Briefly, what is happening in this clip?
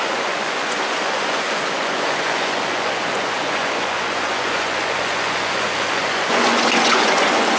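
Sea surf washing against a rocky shore, a steady rushing noise.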